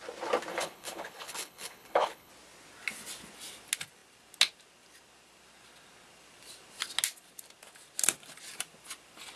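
Scattered small clicks and light scratchy taps of art supplies being handled while painting: a paintbrush working on card and paint pots being moved. The sharpest click comes about four and a half seconds in, with bunches of taps around one second and near the end.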